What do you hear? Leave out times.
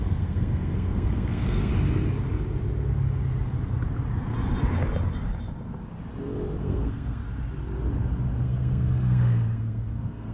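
Busy city avenue traffic: diesel city buses, one an articulated bus close by, running and moving off, with cars passing. The engine sound swells and fades several times as vehicles go by.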